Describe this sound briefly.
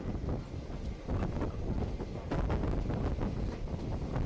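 Heavy wind buffeting the microphone in uneven gusts, over the running noise of a moving train.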